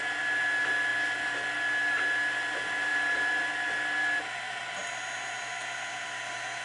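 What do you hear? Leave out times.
Printrbot Play 3D printer running a print, its stepper motors whining at a steady pitch over the constant whir of the print-head cooling fan.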